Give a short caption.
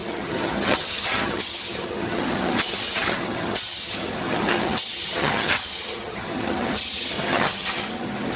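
Wire-mesh welding machine cycling.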